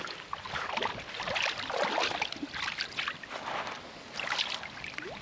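Shallow river water sloshing and splashing in irregular strokes as a Saratoga is eased back into the water by hand, with a dog wading beside it.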